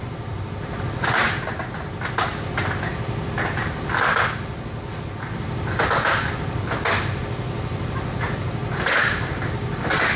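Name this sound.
hand tool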